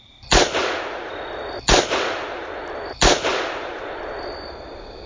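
DiamondBack AR-15 rifle in .223 firing three shots a little over a second apart, each crack followed by a long fading echo.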